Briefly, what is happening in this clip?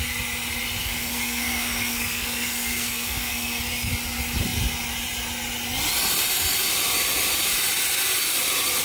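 Ego cordless battery leaf blower running, a steady rush of air with a hum from its fan. It surges louder several times.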